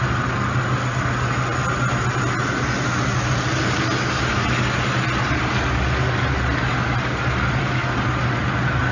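HO-scale model electric locomotive pulling a rake of container flat wagons along the track: a steady electric-motor hum with wheels rattling on the rails, swelling in the middle as the train passes close.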